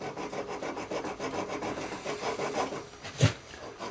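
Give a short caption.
Small handsaw cutting a notch into a turned wooden train-whistle body in quick, short, even strokes, getting louder as it goes.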